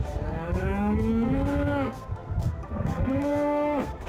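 Cow mooing twice: one long call rising slightly in pitch, then a shorter second moo near the end, over wind rumble on the microphone.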